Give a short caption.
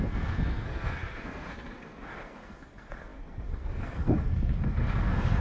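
Wind buffeting a body-worn camera's microphone as the rider slides down a groomed snow slope, mixed with the hiss of sliding over packed snow.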